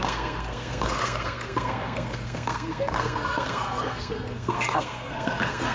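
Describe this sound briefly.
Pickleball paddles striking a plastic ball in a rally: a string of sharp pops at irregular intervals, echoing in a large indoor hall.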